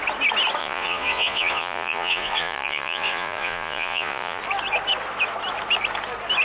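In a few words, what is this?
birds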